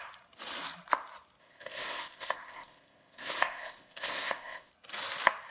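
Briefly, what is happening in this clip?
Knife slicing through a head of cabbage on a plastic cutting board: each stroke is a crisp crunching rasp ending in a knock of the blade on the board.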